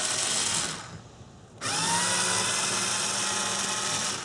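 Cordless electric screwdriver backing out Phillips screws from a fuel-pump access cover. Its motor whine stops about a second in, then after a short pause it spins up again with a rising whine and runs until shortly before the end.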